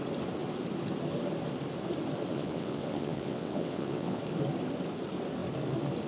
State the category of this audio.
Soundscapes > Nature